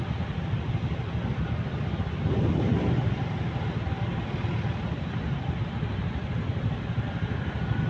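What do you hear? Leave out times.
City road traffic heard from a motorcycle in the thick of it: a steady low engine hum and road noise from the surrounding motorcycles and cars. Several louder swells come and go as vehicles pass close by or pull away.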